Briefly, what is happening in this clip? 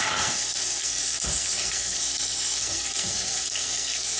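Bratwurst sausages frying in oil in a pan: a steady sizzle.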